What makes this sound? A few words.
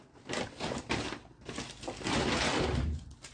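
burger wrapper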